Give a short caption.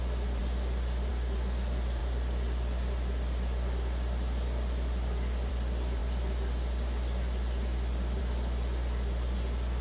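Steady low electrical hum of running aquarium equipment, with a constant hiss over it and no change throughout.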